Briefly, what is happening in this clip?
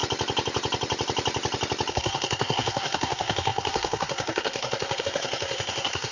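Small stationary engine running steadily with a fast, even beat as it drives an irrigation water pump, with water gushing from the pump outlet into a tank.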